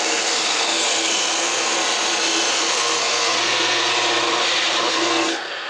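Abrasive chop saw cutting through a metal tube: its motor runs with a steady hum under the loud, even grinding of the cut-off wheel in the metal. The noise drops away shortly before the end.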